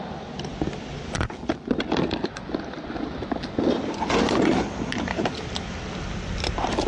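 Hand tools and meter leads clattering and rustling as someone rummages through a soft zippered tool bag: irregular clicks and knocks, with the busiest rattle about four and a half seconds in.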